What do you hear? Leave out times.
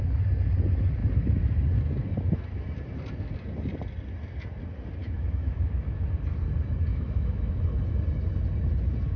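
VIA Rail passenger train's stainless steel coaches rolling past at a platform with a heavy low rumble of wheels on rail.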